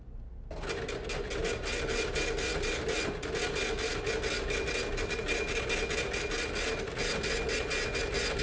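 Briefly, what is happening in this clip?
Epson TM-U220B dot-matrix impact receipt printer printing a test page.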